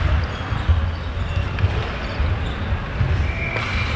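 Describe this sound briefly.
Ice hockey play on an indoor rink: skates scraping the ice and sticks and puck clacking, several sharp scrapes and hits over a steady low rumble.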